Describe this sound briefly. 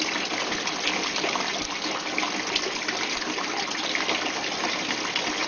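Steady rush of water spraying from the perforated PVC spray heads inside the net pots of a pump-fed aeroponic grow system, splashing down through the pots.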